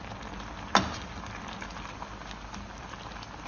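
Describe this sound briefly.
A metal ladle stirring bok choy in a pot of simmering broth, knocking and clinking against the metal pot at irregular moments, with a faint steady bubbling of the simmering soup underneath.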